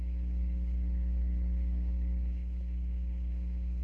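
Steady electrical mains hum from the laptop running on its plugged-in charger: a low drone with a stack of higher buzzing overtones.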